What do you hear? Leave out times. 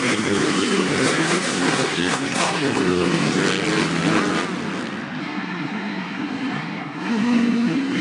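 Several MX2 motocross bikes running hard on a dirt track, their engines revving up and down in overlapping rising and falling pitches as they ride past.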